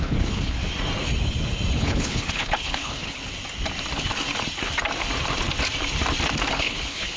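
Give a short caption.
Mountain bike riding down a rough dirt and rock trail.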